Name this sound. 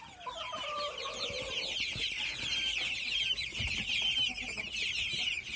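chicks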